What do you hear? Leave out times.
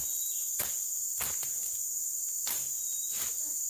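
Steady high-pitched chorus of forest insects, with a dozen or so sharp clicks scattered through it, most of them in the first two-thirds.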